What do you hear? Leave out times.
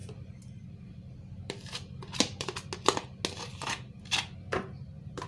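Irregular clicks and knocks of a plastic bowl and a wooden stirring stick against a plastic bucket as a liquid soap mixture is poured in, over a steady low hum.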